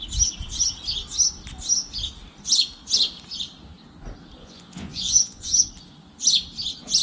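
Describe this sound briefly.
Sparrows chirping: a rapid, near-continuous run of short high chirps, with a few brief pauses.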